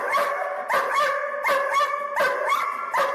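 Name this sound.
dog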